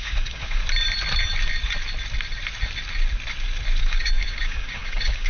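A Trek bicycle ridden over bumpy trail: the frame and parts rattle and click continually, with a buffeting low wind rumble on the GoPro's microphone.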